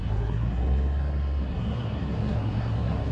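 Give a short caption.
Caterpillar C-15 diesel engine of a Kenworth T800 semi pulling an end dump trailer, heard from inside the cab.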